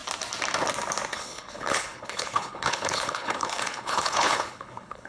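A printed snack bag crinkling and rustling as it is torn and pulled open by hand; the crackling stops shortly before the end.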